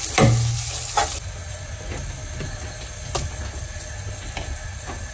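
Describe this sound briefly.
Tomato paste frying in melted butter, a wooden spatula scraping and stirring it around a frying pan over a light sizzle.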